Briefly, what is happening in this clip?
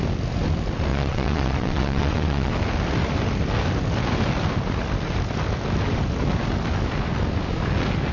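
Steady riding noise from a moving motorcycle: engine running and wind rushing over the microphone, with other motorcycles' engines and road noise around it.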